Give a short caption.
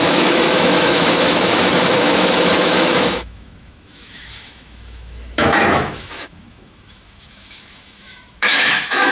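Cut pieces of steel square tubing clinking and scraping against each other and a steel welding table.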